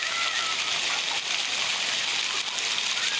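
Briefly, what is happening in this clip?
Many jets of a ground-level plaza fountain spraying and splashing onto wet paving, a dense steady hiss of falling water.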